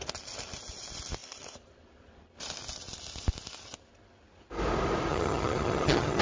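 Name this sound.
arc welder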